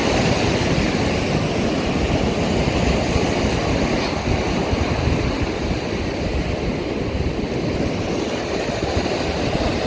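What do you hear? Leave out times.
Ocean surf breaking and washing up a sandy beach, with wind buffeting the microphone.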